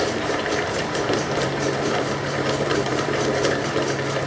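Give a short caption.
Coconut water boiling inside a sealed coconut shell, heated by 240-volt mains current passed through electrodes, as pressure builds inside: a steady busy bubbling noise with three sharp cracks spread through it.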